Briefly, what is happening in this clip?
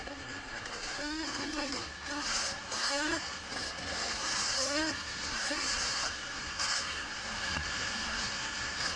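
Onboard sound of a racing kart's engine running hard on a snow track, its pitch rising and falling over and over as the throttle is worked through the corners, over steady wind and track noise.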